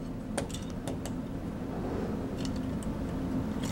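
Small parts of a 1/6 scale toy M2 Browning machine gun being handled and fitted together, giving a few light clicks and taps. Under them runs a steady low hum.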